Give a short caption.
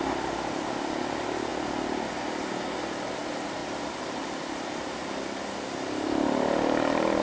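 Road traffic on a steep bend: engines of loaded trucks running under load as they climb, with motorcycles passing.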